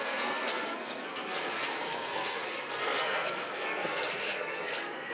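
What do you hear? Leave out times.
Boeing 747-8's four GEnx-2B jet engines at high thrust on the runway, a steady loud roar.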